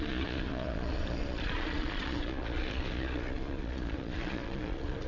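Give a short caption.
Wind rushing over the camera microphone and a mountain bike's knobby tyres rolling over dirt singletrack at speed, with a steady hum and scattered knocks and rattles from the bike over the trail.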